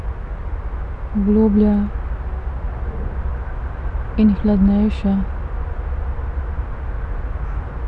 brittle pier, Melje, river Drava areas, Maribor - words, crows and yellow poplar leaves on still water